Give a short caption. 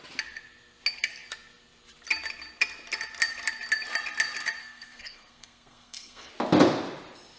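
Metal tools clinking and ringing against a Honda K24 cylinder head as a spark plug socket on a long extension is worked into a plug well and turned by hand: scattered sharp clicks.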